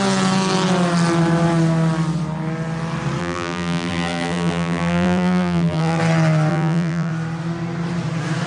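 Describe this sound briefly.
Several dirt-track race cars running hard in a pack, their engines rising and falling in pitch as they power through the turns and pass.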